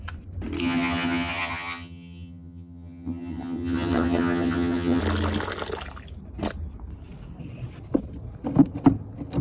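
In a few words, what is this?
running water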